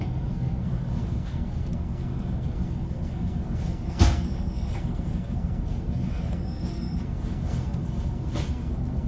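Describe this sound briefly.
Inside a Class 156 Sprinter diesel multiple unit running along the line: its Cummins diesel engine gives a steady low drone under the rumble of wheels on rail. A few sharp knocks come through.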